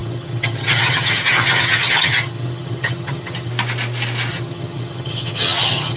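Scratchy rubbing and rustling for about two seconds, then a few light clicks, and a short swish near the end, over a steady low electrical hum.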